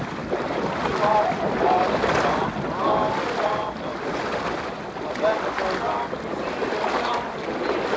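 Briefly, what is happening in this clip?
Wind buffeting the microphone and water washing against the hull of a large paddled canoe. The crew's voices come through faintly at times.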